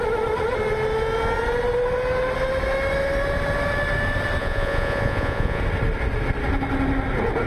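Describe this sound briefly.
Go-kart motor heard from onboard, running continuously with a whine whose pitch rises and falls as the kart speeds up down the straights and slows into corners, over steady rumble and road noise.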